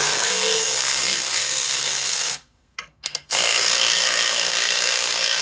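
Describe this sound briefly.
Power ratchet spinning M8 bolts into the threaded holes of a rusted-on rear brake drum, jacking the drum off its hub.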